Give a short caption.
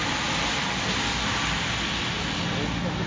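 Diesel engine of a single-deck city bus running as it pulls away and passes, over the constant hiss of tyres on a wet, slushy road.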